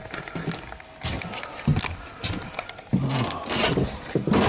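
Footsteps on a narrowboat's wooden floor and cabin steps, irregular knocks and clicks with clothing and camera-handling rustle, and a louder bump about four and a half seconds in.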